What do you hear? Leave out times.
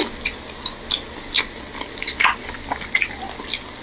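Close-up eating sounds of rice and curry eaten by hand.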